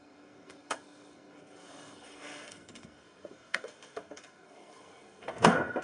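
Household refrigerator being used: a click, a brief rustle and several light clinks of glass beer bottles on the shelf, then the fridge door shuts with a heavy thump near the end, the loudest sound. A steady low hum runs under the first half and stops.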